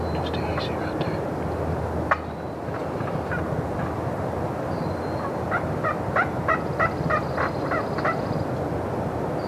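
Wild turkey gobbling: one rattling gobble of about ten quick notes, lasting a little over two seconds, past the middle. A single sharp click about two seconds in.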